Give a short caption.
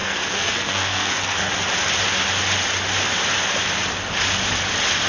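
Wind buffeting the microphone over the rush and splash of open water, with a low steady engine hum underneath.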